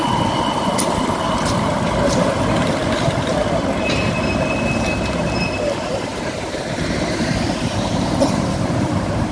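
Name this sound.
tram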